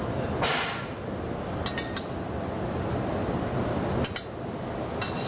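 Light metallic clinks of utensils against cookware, a few separate strikes, some briefly ringing, over a steady background hum of kitchen noise.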